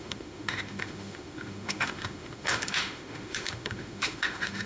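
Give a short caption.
Scattered clicks and knocks of hard plastic parts and a small screwdriver being handled while an IKEA TRETAKT smart plug's housing is pulled apart.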